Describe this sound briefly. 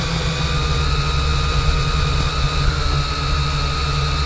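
Drone motors and propellers whining steadily, recorded by the action camera mounted on the drone, over a heavy low rumble of wind and vibration on the microphone.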